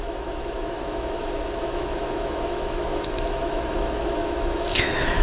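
Steady machine hum with two small sharp metal clicks, a little after three seconds and about five seconds in, as pliers close on a silver bracelet's jump ring.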